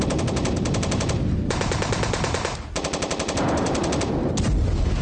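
Machine gun firing long rapid bursts of automatic fire, with short breaks between bursts. A deep low rumble takes over near the end.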